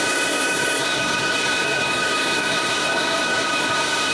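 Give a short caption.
Steady whine and rush of a CH-53K King Stallion's turbines running on the ground while it is refuelled, several high-pitched tones held over the noise.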